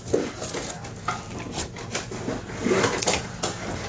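A hand working pre-made slime in its plastic jar: irregular squishes and small clicks and knocks.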